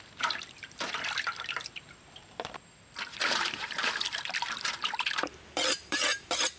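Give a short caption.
Bok choy being washed by hand in a metal basin of water, with repeated bouts of splashing and swishing.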